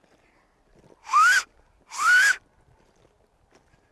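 Two short, loud, breathy whistles about a second apart, each rising in pitch, made close to the microphone.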